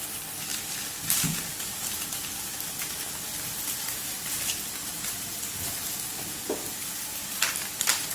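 Tofu and egg sizzling steadily in a wok, with a few light clicks about a second in and again near the end.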